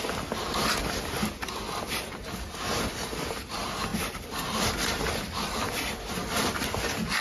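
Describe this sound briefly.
M24 x 1.5 mm threading die being turned by hand in a die stock down a steel bar, the die scraping and creaking as it cuts the fine thread, with scattered small clicks.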